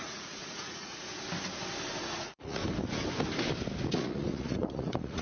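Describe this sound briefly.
Rustling and scraping hiss from a body-worn camera being jostled as its wearer moves around and onto a truck trailer.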